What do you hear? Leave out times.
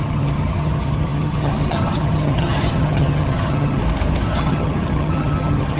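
Woltman 55DR crawler drilling rig's diesel engine running with a steady low rumble as the rig tracks slowly.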